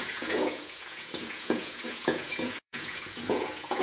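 A metal spatula stirs and scrapes peanuts, roasted gram dal and red chillies in hot coconut oil in an aluminium kadai, with repeated scrapes against the pan over a steady frying sizzle.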